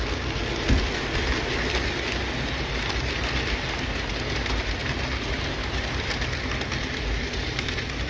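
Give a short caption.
Model train running on sectional track: a steady whir of motor and wheels with many small clicks over the rail joints, swelling as the cars pass close by mid-way.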